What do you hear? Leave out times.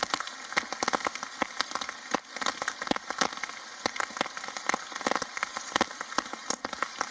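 Rain pattering: a dense, irregular run of sharp drop ticks.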